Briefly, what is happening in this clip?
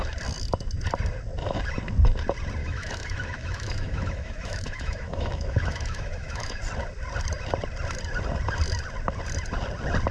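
Wind rumbling on the microphone and water lapping around a fishing kayak, with scattered clicks and knocks of a spinning reel and rod being worked during a fight with a hooked fish.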